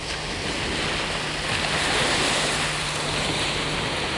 Scheveningen Beach (after dark) - Nocturnal beach
The waves breaking, probably one of the most recorded sounds. But I never actually made a proper recording of it. I accidentally drove past the beach when I realized there were no people and there was no wind. A good opportunity to make a recording. Recorded around 21:30hrs on March 5th, 2014.
Recorded with a Zoom H2 with additional Sound Professionals SP-TFB-2 binaural microphones.